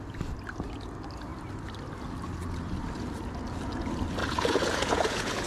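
Wet fishing keepnet being hauled in, water running and dripping through the mesh, louder from about four seconds in.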